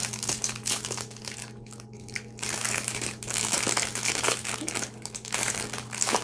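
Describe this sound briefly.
A plastic trading-card pack wrapper, from a Panini Complete basketball pack, being torn open and crinkled by hand: a dense, irregular crackling with short pauses.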